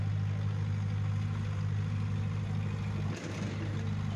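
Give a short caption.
Diesel engine of a Sonalika tractor running at a steady speed as it pulls a trailer, a constant low hum with no revving.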